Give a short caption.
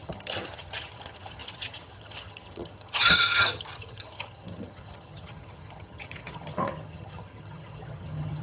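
Chopped garlic and palo spices (cinnamon sticks) frying in hot lard in an iron wok: a steady, fine sizzle with irregular crackles.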